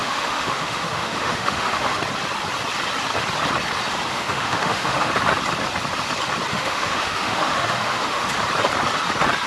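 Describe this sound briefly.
Indian Railways passenger coach running at speed, heard from its open doorway: a steady rush of wind and rumble of wheels on rail, with light clicks.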